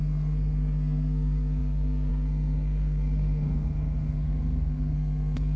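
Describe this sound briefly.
Loud, steady electrical hum made of several fixed tones, unchanging throughout.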